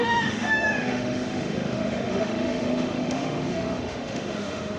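A rooster crowing once for about a second, then steady street noise with a motor vehicle engine humming.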